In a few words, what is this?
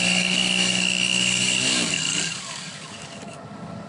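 power tools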